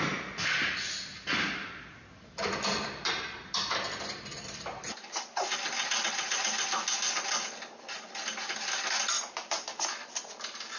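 Hand tools working on a suspension: metal clinks, then bursts of rapid ratchet-wrench clicking as the sway bar link nuts are worked loose.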